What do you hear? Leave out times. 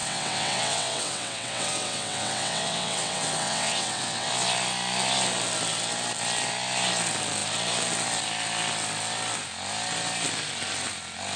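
iPower EH40 four-stroke backpack brush cutter running at high revs, its nylon-line trimmer head cutting through grass and weeds.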